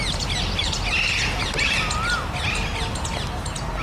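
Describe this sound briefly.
Birds chirping and calling in the trees.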